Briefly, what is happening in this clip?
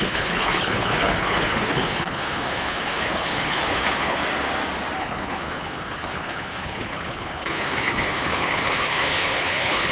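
City road traffic noise, with vehicle horns sounding several times.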